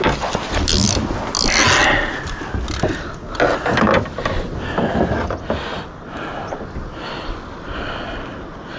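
Close handling noises from an angler holding a fish in a kayak: irregular rustles, clicks and light knocks. There is a sharp click about four seconds in, and the sound settles down after that.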